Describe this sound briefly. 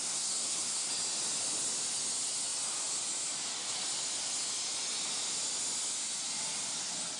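Steady, loud hiss of steam escaping from the Bulleid Battle of Britain class steam locomotive No. 34072, without exhaust beats.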